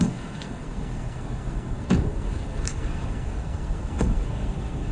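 Small waves lapping against a plastic kayak hull, with four short slaps, over a low rumble of wind on the microphone.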